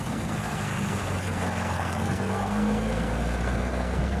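Lada Zhiguli sedan's engine running as the car drives past close by, its pitch rising a little about three seconds in.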